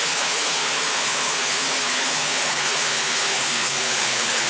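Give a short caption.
Modified 4x4 pulling truck's engine running hard and steady at high revs while it pulls the weight sled.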